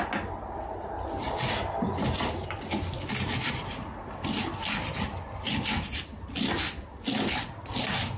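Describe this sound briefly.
Kitchen knife chopping a red onion on a wooden cutting board.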